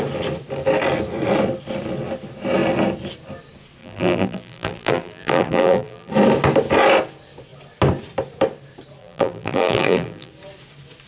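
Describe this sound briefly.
Irregular rubbing and scraping strokes from hands handling and wiping things at the tap fittings, with a few short sharp clicks and knocks in between.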